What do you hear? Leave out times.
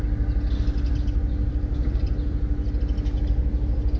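Small birds chirping now and then over a steady low hum and a continuous low rumble.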